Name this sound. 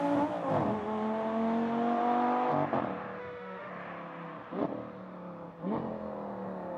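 car exhaust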